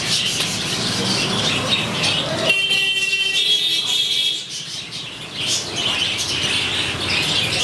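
A flock of budgerigars chattering with rapid chirps over a steady low background rumble. Near the middle a steady high-pitched tone sounds for about a second and a half.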